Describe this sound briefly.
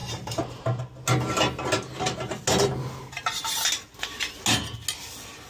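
Irregular metallic clinks, knocks and scrapes as the tubular steel burners of a gas-fired steam boiler are handled and set in place, along with tools being picked up and put down.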